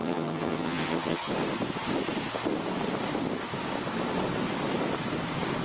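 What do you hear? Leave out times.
Steady wind noise buffeting the microphone over the rush of choppy sea water around a boat.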